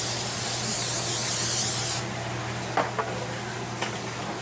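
Pam cooking spray hissing steadily from its aerosol can, cutting off sharply about two seconds in; a single sharp knock follows about a second later.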